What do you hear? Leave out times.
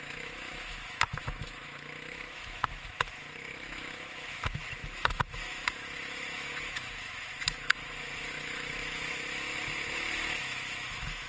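Dirt bike engine running and revving as it is ridden over a rough dirt motocross track, heard through an action camera mounted on the rider or bike.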